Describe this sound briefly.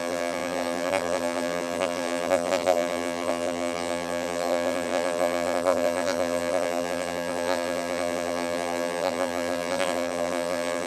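Steady electrical hum made of several constant tones.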